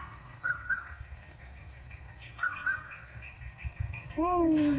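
Outdoor insect drone, a steady high hiss of crickets or cicadas, with a few short bird chirps and, about four seconds in, one short falling call.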